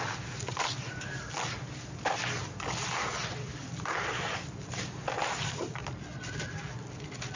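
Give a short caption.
Hands crunching and crumbling dry, gritty sand and gravel in a tub: grainy rustling with clusters of sharp crunches as lumps break and grit pours back down.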